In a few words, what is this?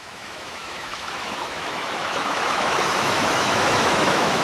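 rushing noise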